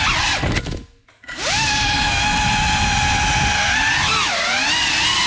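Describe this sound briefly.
Motors and propellers of a 6S 3.5-inch cinewhoop FPV quadcopter whining, the pitch rising and falling with the throttle.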